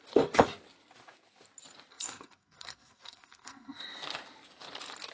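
Clicks, knocks and light rustling of lock installation hardware being handled and lifted out of a wooden box. Two knocks under half a second in are the loudest.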